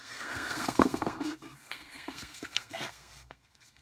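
A Little Golden Book picture book being handled and its stiff pages turned: paper rustling with several sharp taps, the loudest about a second in, then quiet near the end.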